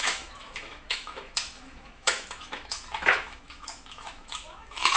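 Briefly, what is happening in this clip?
Close-up mouth and hand eating sounds: wet chewing, lip smacks and sticky squelches as chicken in soup and fufu are eaten by hand.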